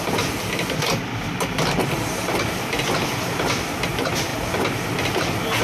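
Epson L8050 six-colour inkjet photo printer printing: the print-head carriage shuttles back and forth with a steady run of small mechanical clicks and ticks, and a sharper click about half a second in.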